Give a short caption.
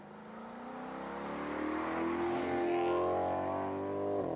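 Car engine revving up.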